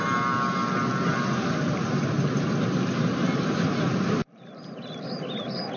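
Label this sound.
background ambience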